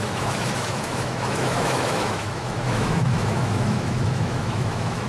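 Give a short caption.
Heavy rain pouring steadily, a dense even hiss that swells now and then.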